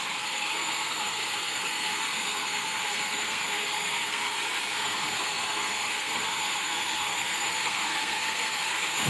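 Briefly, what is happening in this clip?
Band sawmill running, its blade sawing bengkirai hardwood, with a steady mechanical din.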